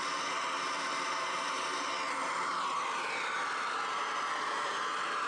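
Steady hiss of a hose-fed plumbing torch flame heating a soldered copper pipe joint to melt the solder so the pipe can come apart. Its tone sweeps downward a couple of seconds in and upward again near the end.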